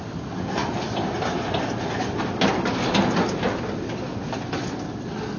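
Covered freight wagons of a departing goods train rolling past: a steady rumble of steel wheels on the rails, with a few sharp clanks and clicks, the strongest about halfway through.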